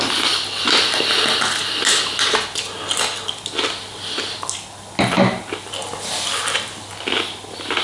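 A person chewing crisp breaded chicken: irregular crunching and mouth noises close to the microphone, with one louder knock about five and a half seconds in.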